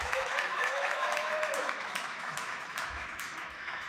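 A room full of people applauding, with many hands clapping at once; the clapping thins out in the last second.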